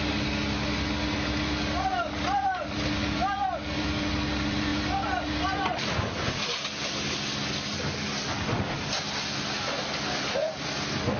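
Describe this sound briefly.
Boat engine running steadily.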